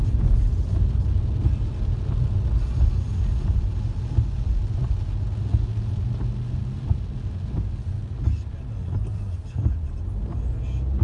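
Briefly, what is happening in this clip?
Inside a moving car on wet roads: steady low engine and tyre rumble.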